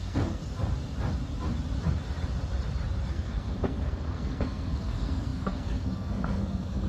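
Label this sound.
steam train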